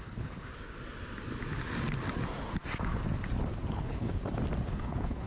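Wind buffeting the microphone of a camera riding on a moving recumbent trike: a steady rumbling rush that grows louder about one and a half seconds in, with a few sharp clicks and knocks.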